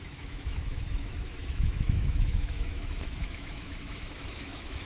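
Muddy rainwater running off a dirt road and pouring into a hole in the grassy verge: a steady trickle, with a low rumble that swells about two seconds in.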